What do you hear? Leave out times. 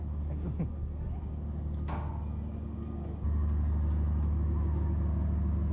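Diesel engines of a docked passenger ferry running at idle, a deep, steady drone.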